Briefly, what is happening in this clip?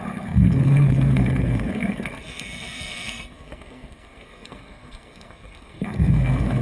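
Scuba regulator breathing underwater.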